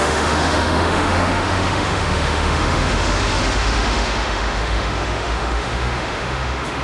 Berlin: Vermessungspunkt Friedelstraße / Maybachufer - Klangvermessung Kreuzkölln ::: 28.01.2013 ::: 16:54
Berlin, Germany, 28 January 2013